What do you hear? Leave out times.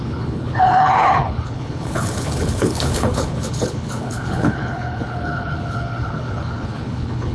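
Chickens calling.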